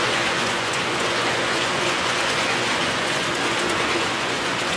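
HO scale model freight train rolling past on its track: a steady rattling hiss from the many small wheels on the rails, with a faint steady hum underneath and light ticks.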